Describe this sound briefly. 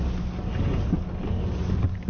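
Wind rumbling on the microphone while a kayak moves on the water.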